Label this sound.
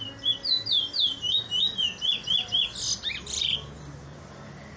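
seed finch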